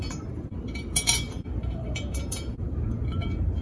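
Small metal screws clinking faintly as they are set by hand into the holes of a metal desk-frame foot, a few light clicks with the brightest clink a little over a second in.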